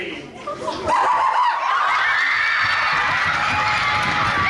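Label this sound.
crowd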